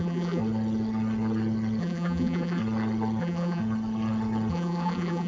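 Steady electrical hum: a low, unbroken buzz with a strong overtone an octave above, under a faint hiss, of the kind left on a faulty recording.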